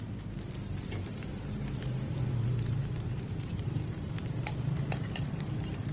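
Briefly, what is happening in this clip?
Metal spatula stirring and scraping fried rice in a hot steel wok, with a steady frying sizzle over a low rumble.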